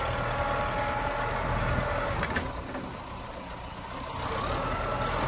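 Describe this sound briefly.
Kubota M7040 tractor's diesel engine running under load as its front blade pushes soil, the engine note shifting up and down.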